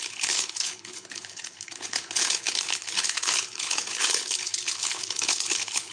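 Foil-lined paper wrapper of a block of white compound chocolate crinkling as it is pulled open by hand, a continuous crackle that gets louder about two seconds in.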